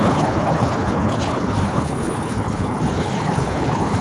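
Steady outdoor street noise with a traffic rumble, broken by a few faint light clicks.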